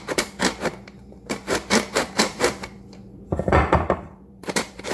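An old hand-operated flour sifter working powdered sugar through its screen, clicking quickly, several times a second, in short spurts. There is a louder knock about three and a half seconds in.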